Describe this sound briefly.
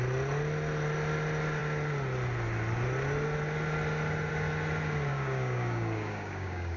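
Ford Ranger pickup's engine pulling it through deep snow, revving up and easing off in turn.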